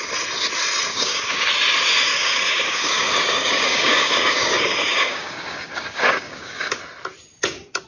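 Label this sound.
metal parts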